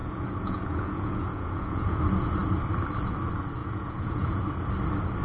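Steady engine and road noise of a moving vehicle, heard from on board while riding along.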